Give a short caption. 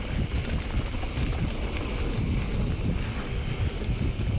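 Wind buffeting the microphone of a chest-mounted action camera while riding a mountain bike on a trail, a steady loud rush and rumble.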